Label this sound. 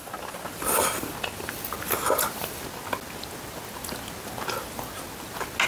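slurping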